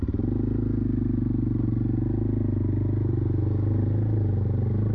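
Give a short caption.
AJP PR7 adventure motorcycle's single-cylinder engine running under load as the bike is ridden through a river crossing.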